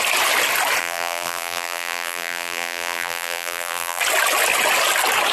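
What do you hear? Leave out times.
Ocean waves washing in and running back off the shore.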